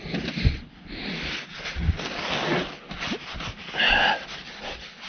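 A rag and gloved hand working on a steel workbench: a sharp knock at the start, scattered faint rustles and small clinks, and a short squeaky rub about four seconds in as the rag wipes across the steel.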